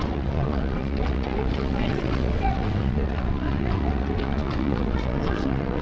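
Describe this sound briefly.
Ambience of a busy pedestrian shopping street: indistinct chatter of passers-by and footsteps on paving over a steady low rumble.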